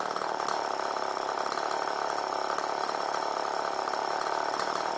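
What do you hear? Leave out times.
Tartan 22 cc two-stroke engine on a test stand running steadily at an even speed, turning a propeller.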